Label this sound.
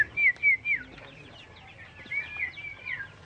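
whistle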